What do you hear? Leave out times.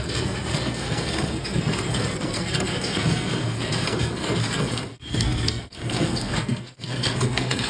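Many manual typewriters typing at once: a dense, continuous clatter of overlapping keystrokes.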